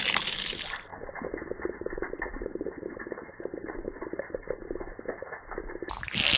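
Water pouring from a public drinking-fountain pipe and splashing. About half a second in it turns muffled, with the high end cut off, and it opens up again near the end.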